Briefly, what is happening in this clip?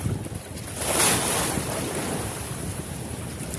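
Sea waves washing and splashing against the posts of a bamboo platform.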